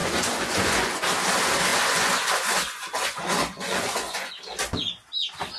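Cobb 500 broiler chicks peeping, with a dense rustling noise through the first half. Short peeps and a few sharp knocks come through more clearly near the end.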